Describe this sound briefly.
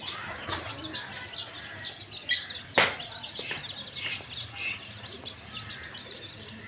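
Young chickens (chicks) peeping continually, a rapid run of short, high, downward-sliding peeps.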